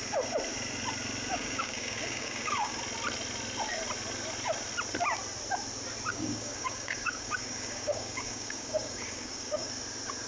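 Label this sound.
francolin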